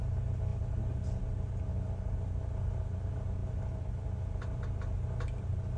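Steady low background hum, with a few light clicks and taps near the end as a plastic hot sauce bottle is handled.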